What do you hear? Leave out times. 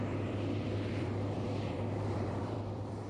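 Steady engine drone of the aircraft carrying the camera.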